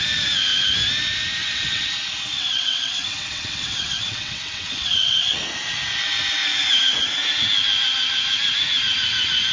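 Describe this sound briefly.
Electric fishing reel's motor whining as it winds in line.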